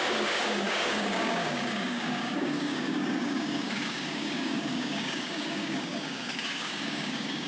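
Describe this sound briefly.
Holden V8 engine in a ride-on lawn mower idling loudly.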